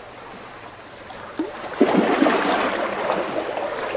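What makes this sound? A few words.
water lapping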